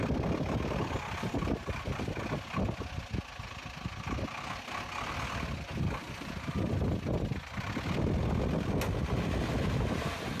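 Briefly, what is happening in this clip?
GAZ-66 truck's engine revving in repeated surges as its arch tyres spin and churn in deep mud, the truck working to climb out of a rut.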